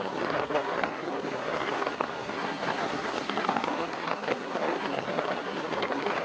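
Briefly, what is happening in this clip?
A motorcycle engine running steadily as the bike rides along a road, with the even rush of road noise.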